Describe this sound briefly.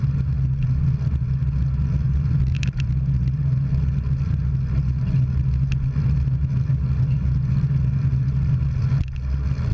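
Steady road and wind noise of travelling along a road, with a strong constant low hum and a few faint clicks.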